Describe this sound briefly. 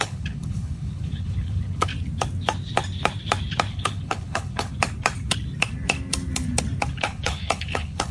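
Meat cleaver chopping crab pieces on a round wooden chopping block.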